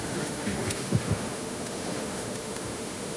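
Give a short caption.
Soft rustles and a few dull knocks from a lapel microphone as a glass of water is picked up from below the lectern and lifted to drink, over quiet room tone.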